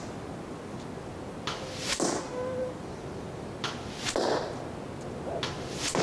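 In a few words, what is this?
arrow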